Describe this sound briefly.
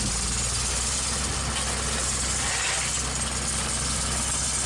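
Diesel truck engines idling, a low steady drone under a constant hiss.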